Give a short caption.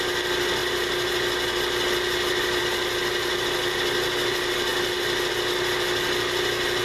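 Manual vertical knee mill running, its spindle turning an end mill at a steady speed: an even machine hum with a constant high whine.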